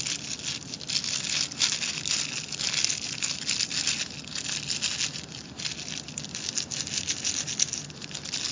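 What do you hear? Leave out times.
Thin clear plastic bag crinkling and crackling in a hand as sauce is squeezed out of it, in dense irregular crackles over a steady low hum.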